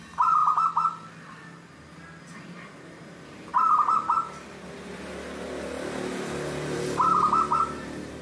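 Local zebra dove (perkutut) cooing: three short phrases of quick, clipped notes, each under a second and about three seconds apart.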